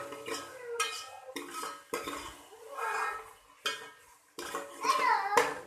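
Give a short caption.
A steel ladle stirring and scraping chicken and masala in an aluminium pot, knocking and clanking against the metal as the chicken browns in the oil.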